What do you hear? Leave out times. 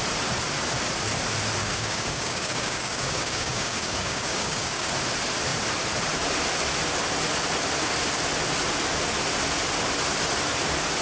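Rushing water of a watermill: water pouring from above onto the buckets of the overshot wheel and falling down the stepped mill race.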